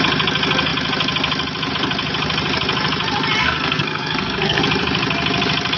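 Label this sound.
concrete mixer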